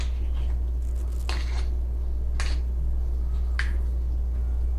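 Wooden spoon scraping thick sour cream out of a measuring cup into a bowl of chopped spinach and artichoke: four short scrapes and squelches about a second apart, over a steady low hum.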